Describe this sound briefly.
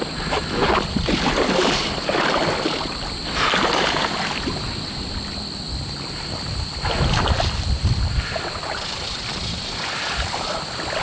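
Wind buffeting the microphone in uneven gusts over moving river water.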